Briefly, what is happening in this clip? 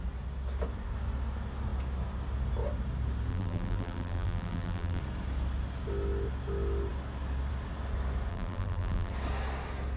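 Car-park traffic: a steady low vehicle rumble.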